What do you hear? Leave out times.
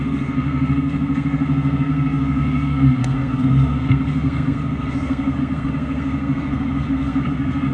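Tractor engine running steadily under load, heard from inside the cab while it tows a forage harvester.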